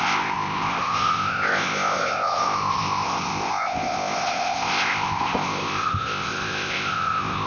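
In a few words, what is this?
siren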